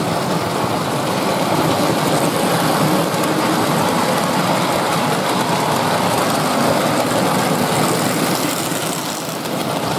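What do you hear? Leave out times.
Hornby Dublo 00-gauge model locomotives and coaches running on metal track, a steady mechanical running noise of motors and wheels.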